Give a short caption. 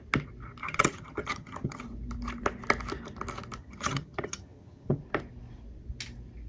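Small screwdriver working the screws of a 3.5-inch hard drive's metal case: many irregular light metallic clicks and ticks.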